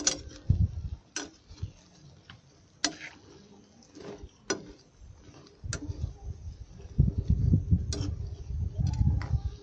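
A metal spoon clinking against an aluminium frying pan while boiled fava beans are stirred to mix in salt. There are about nine sharp clinks at uneven intervals of a second or two, and a low rumble for a couple of seconds near the end.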